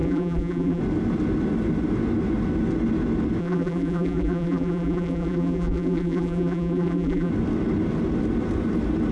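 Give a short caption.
Steady cabin noise of a Boeing 737-800 airliner in flight: a loud, even drone of its CFM56 turbofan engines and the airflow, with a few faint steady hums above it.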